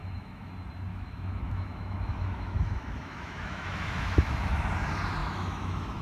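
Distant jet engines of a Boeing 767-300 running on the runway over a steady low rumble. A hiss swells in the middle and fades with a falling pitch. There is one sharp thump about four seconds in.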